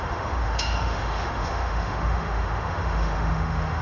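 Steady low outdoor rumble throughout, with a short, bright ringing clink about a second in and a few fainter ticks after, as aluminium tent poles are handled and pushed through the tent's fabric sleeves.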